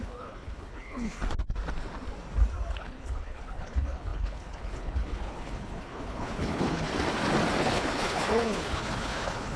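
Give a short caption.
Small waves washing onto a pebble shore.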